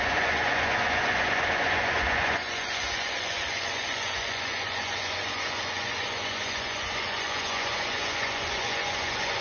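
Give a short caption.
Band sawmill running, its blade cutting lengthwise through a teak log: a loud, steady mechanical noise of motor and blade in the wood.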